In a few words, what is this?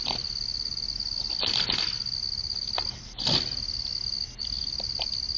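insects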